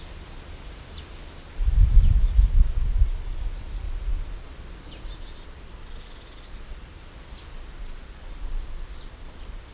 Am Adelsberg, Bad Berka, Germany - Breezes, birds and drones beneath Paulinentrum Bad Berka.
Best listening with headphones.
A relaxed atmosphere with soft to strong breezes, sounds of birds and drones of distant vehicular traffic.
This location is beneath a tourist attraction "Paulinenturm".The Paulinenturm is an observation tower of the city of Bad Berka. It is located on the 416 metre high Adelsberg on the eastern edge of the city, about 150 metres above the valley bottom of the Ilm.
Recording and monitoring gear: Zoom F4 Field Recorder, LOM MikroUsi Pro, Beyerdynamic DT 770 PRO/ DT 1990 PRO.